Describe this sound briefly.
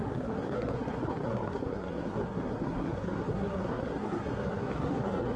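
Steady rush of wind and road noise from a Honda NC700X motorcycle cruising along at road speed, an even roar with no distinct engine note standing out.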